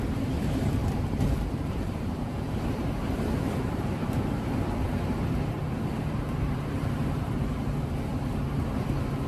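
Steady road and engine rumble inside a moving car's cabin, with wind noise. A low, even hum stands out more clearly from about five and a half seconds in.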